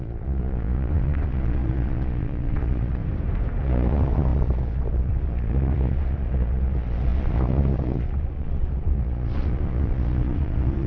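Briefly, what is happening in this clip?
An MS Energy X10 electric scooter ridden over asphalt: steady wind rush on the microphone and tyre rumble, with the electric motor's whine rising and falling as speed changes. There are a few sharp knocks along the way.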